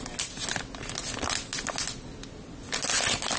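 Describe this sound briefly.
Clear plastic packaging bag crinkling and rustling as it is opened and handled.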